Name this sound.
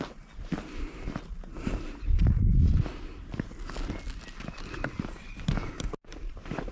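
footsteps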